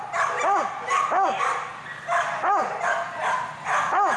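A dog barking as it runs, five short barks, each rising and then falling in pitch, spaced about 0.7 s apart with a longer pause midway.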